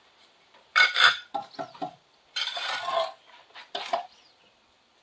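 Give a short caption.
Scattered clinks and knocks of hollow clay bricks being handled and set in a wall during bricklaying, short sharp sounds separated by brief pauses.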